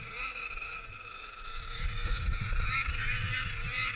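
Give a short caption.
Snowmobile engines: one idles steadily while another revs up and rides past.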